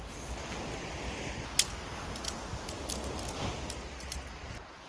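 Wind buffeting the microphone over the wash of sea surf. A handful of sharp clicks or taps in the middle, the first the loudest. The rumble drops off abruptly near the end.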